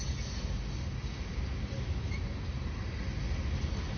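Cars of a mixed freight train rolling past: a steady low rumble of steel wheels on the rails. For the first two seconds a high hiss rides over it.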